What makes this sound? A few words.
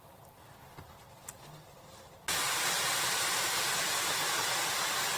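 waterfall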